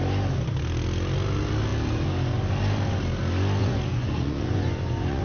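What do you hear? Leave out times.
ATV engine running while riding a dirt trail, its pitch rising and falling again and again with the throttle, over a steady rushing noise.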